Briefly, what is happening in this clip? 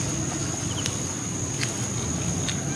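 Insects droning in one steady, high-pitched note, with a few faint clicks and short chirps scattered over it.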